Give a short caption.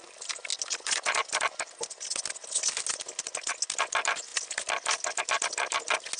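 Monitor lizard chewing and tearing raw chicken.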